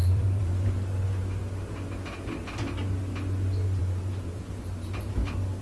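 Steady low hum of a lift cabin in motion, with a few faint clicks and ticks in the middle and near the end.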